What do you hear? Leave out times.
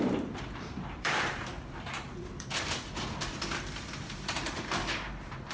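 Scattered rubbing, scraping and squeaking of hands pressing and smoothing adhesive smart film against a glass panel, with occasional knocks from an aluminium step ladder.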